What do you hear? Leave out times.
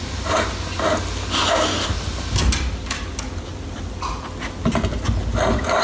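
Dog nosing tennis balls around in a metal muffin tin.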